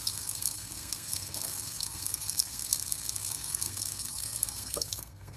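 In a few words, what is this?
water tap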